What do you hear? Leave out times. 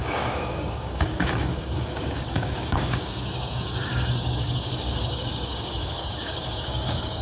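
A steady high chorus of insects, broken by three sharp smacks of strikes landing on sparring gloves.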